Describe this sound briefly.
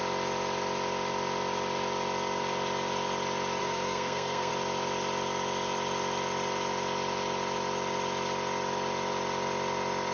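Small 2 HP, 24-litre piston air compressor running steadily while recharging, with a hum of several steady pitches, over the hiss of a plasma cutter's air jet cutting 3 mm mild steel plate.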